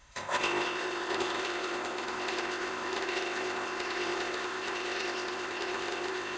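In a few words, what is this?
lathe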